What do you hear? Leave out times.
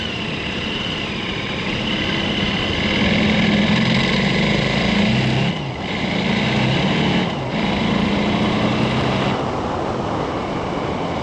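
KTM 1290 Super Adventure's V-twin engine running while riding a gravel road, mixed with steady wind and tyre noise on the camera microphone.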